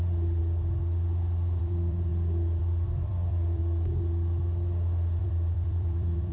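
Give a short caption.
Steady cabin drone of a Piper Cherokee Six's six-cylinder piston engine and propeller in flight: a deep, even hum with a fainter steady higher tone over it.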